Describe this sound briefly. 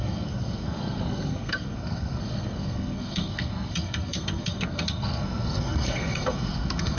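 Hand ratchet wrench clicking in short quick bursts as it turns the mounting bolts of a snowmobile's two-stroke oil injection pump, with scattered taps of the tool on metal.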